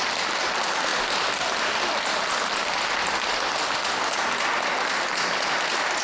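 Spectators applauding steadily, many separate hand claps blending into a continuous patter.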